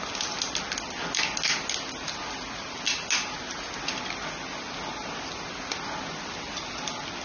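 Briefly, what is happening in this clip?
Small 3D-printed PLA plastic parts clicking and snapping as they are handled and worked by hand.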